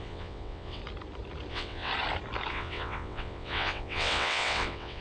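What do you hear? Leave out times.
Footsteps crunching through dry fallen leaves on a forest path.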